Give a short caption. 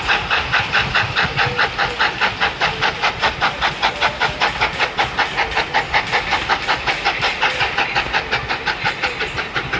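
Steam train.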